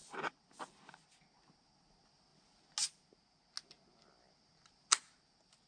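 Aluminium beer can being handled in a koozie: a brief rustle at the start, then a few scattered sharp clicks and taps as a finger works at the pull tab, the loudest about four and a half seconds in.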